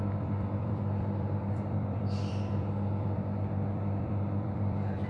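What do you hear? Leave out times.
A steady low electrical hum from an appliance.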